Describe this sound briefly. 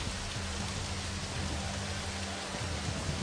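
Heavy rain falling, a steady even hiss, with a low hum underneath.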